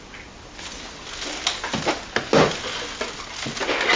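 Someone eating an apple: soft crunches and chewing, with one louder crunch or click about halfway through. Light plastic clicks from VHS cassette cases being handled.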